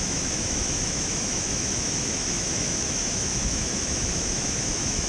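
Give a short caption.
Steady outdoor wind noise buffeting the microphone, an uneven low rumble, with a constant high-pitched hiss running over it.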